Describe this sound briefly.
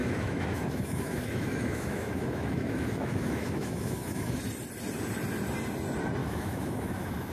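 Loaded container flatcars of a freight train rolling past close by.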